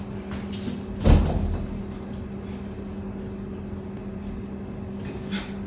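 A single dull thump about a second in, with a couple of fainter knocks later, over a faint steady hum.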